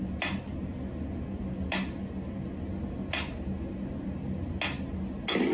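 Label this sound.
metronome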